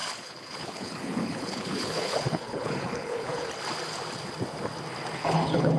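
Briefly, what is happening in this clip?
Choppy bay water sloshing and splashing against a sit-on-top kayak's hull, with wind buffeting the microphone. A low hum comes and goes a few times.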